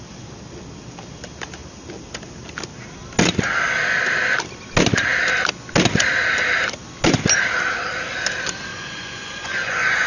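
Paslode cordless fuel-cell nailer driving nails into wooden framing: four sharp shots over about four seconds, with its fan whirring steadily between and after the shots. Light clicks of the tool being set in place come before the first shot.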